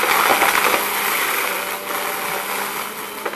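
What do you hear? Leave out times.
Bissell compact upright vacuum running on carpet, its steady motor hum overlaid by loud crunching and rattling as it sucks up a pile of dry debris and lint.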